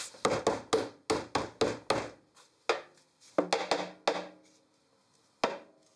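Wasanbon sugar dough rubbed across a wooden higashi mold, then a series of sharp wooden knocks as the mold is struck to release the pressed sweets. The knocks come in quick clusters, followed by a few single knocks near the end.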